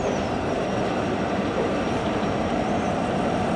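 Norfolk Southern empty coal train rolling past close by: a steady rumble of steel wheels on rail and hopper cars, with mid-train diesel locomotives, SD70ACe units, coming past. Faint high wheel squeals come and go.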